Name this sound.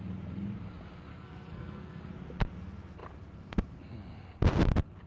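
vehicle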